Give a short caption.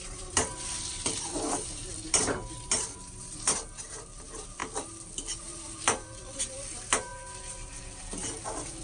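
Slotted metal spoon stirring and scraping semolina halwa in a wok over a gas flame, with repeated sharp clanks of the spoon against the pan that ring briefly, over a steady sizzle of ghee.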